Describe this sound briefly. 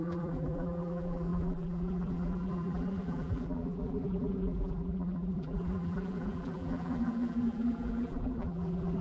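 Mini JCW GP (R53) supercharged 1.6-litre four-cylinder pulling at autobahn speed under steady road and wind noise. Engine pitch holds steady for about half the time.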